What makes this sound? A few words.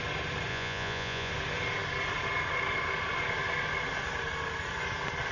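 wood lathe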